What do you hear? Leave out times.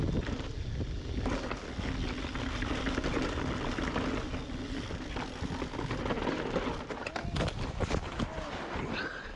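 Wind noise on an action camera's microphone and mountain bike tyres rolling and rattling over a dirt trail at speed.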